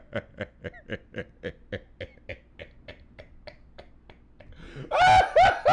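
A man laughing hard: a long run of rapid, breathy 'ha' pulses, several a second, that slowly weaken, then a louder burst of laughter near the end.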